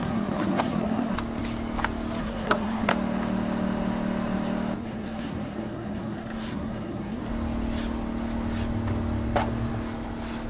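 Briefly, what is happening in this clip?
A steady low motor hum, with scattered light clicks and taps over it.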